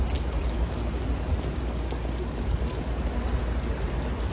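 Steady rain falling on wet paving stones: a dense, even hiss with a few sharper drop ticks and a low rumble underneath.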